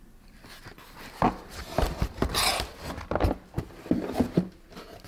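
Cardboard shipping box being handled and opened by hand: a series of sharp knocks and taps, with a short scraping rustle of cardboard about two and a half seconds in.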